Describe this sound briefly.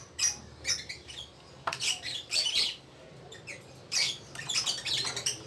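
Pet birds squawking and chirping in short, irregular calls, over a low steady hum.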